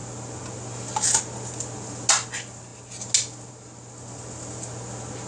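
Three sharp metallic clinks, about a second apart, as a tin can of condensed cream of mushroom soup knocks against a metal slotted spatula while the soup is shaken out of the can.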